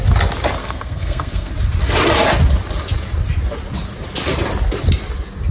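Rustling and swishing of a motorcycle jacket's fabric being handled as its inner lining is pulled out, with a louder swish about one and a half seconds in and a few small clicks.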